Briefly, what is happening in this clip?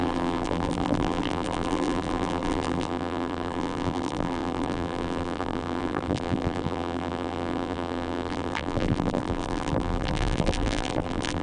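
A steady mechanical hum.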